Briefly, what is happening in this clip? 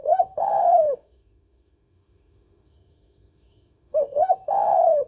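Spotted dove cooing.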